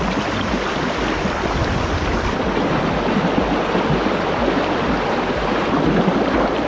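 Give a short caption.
Fast river current rushing and churning around wading legs: a steady, unbroken rush of water.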